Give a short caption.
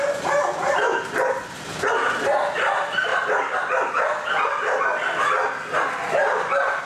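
Many shelter dogs in their kennels barking and yipping at once, a constant din of overlapping barks.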